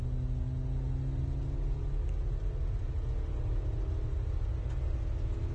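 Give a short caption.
Suzuki Wagon R's engine and road rumble heard from inside the cabin while it drives along a highway.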